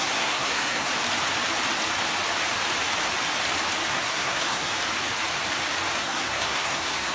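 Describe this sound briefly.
Heavy rain falling steadily on a courtyard and on the leaves of garden trees, an even hiss.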